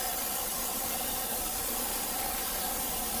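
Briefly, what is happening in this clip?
Aerosol spray can held down in a long, unbroken hiss with a faint steady whistle in it, spraying sealant into an opened ceiling cavity.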